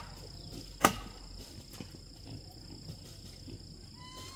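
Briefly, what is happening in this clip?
Chickens clucking, with several sharp knocks.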